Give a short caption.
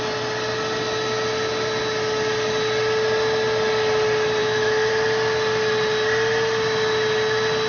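Vacuum cleaner running steadily, its narrow nozzle worked over the fur of a taxidermy tiger: a steady motor whine over airy suction hiss. The whine wavers slightly in pitch a few times.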